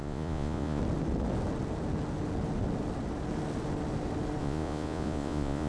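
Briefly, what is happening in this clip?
The brushless electric motor and propeller of an RC hotliner glider, heard from a camera on board, run at full power in a steady whine with heavy airflow rush. The whine rises slightly during the climb.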